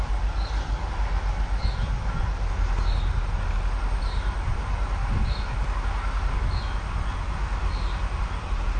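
Wind rumbling on the microphone, with a bird repeating a short high chirp about every second and a quarter.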